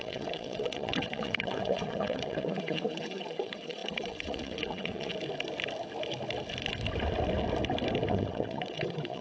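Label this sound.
scuba bubbles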